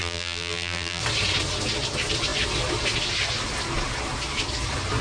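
Water spraying from a homemade PVC-pipe ring shower head, its many fine jets splashing onto a plastic basin and a wall as a steady hiss. It comes in suddenly at the start.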